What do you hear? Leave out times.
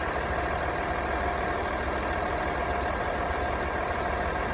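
Underfloor diesel engine of a Class 170 Turbostar unit, an MTU six-cylinder, idling steadily at close range with a regular low throb.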